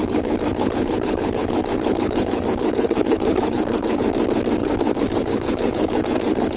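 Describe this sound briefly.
Sailboat's engine running steadily, with a fast, even beat.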